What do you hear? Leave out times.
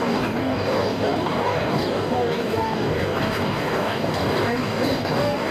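Narrow-gauge (2 ft 6 in) passenger carriages rolling past close by: a steady, loud rumble and clatter of steel wheels on the rails.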